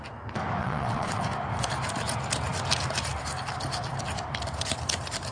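Knife blade scraping bark and wood from a pine trunk in many rapid short strokes, heard as a dense run of quick scratchy clicks.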